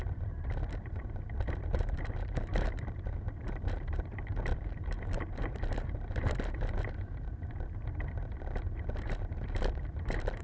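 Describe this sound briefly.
Wind buffeting the microphone of a bicycle-mounted action camera on a climb: a steady low rumble, broken by frequent small rattles and knocks from the rough, patched road surface.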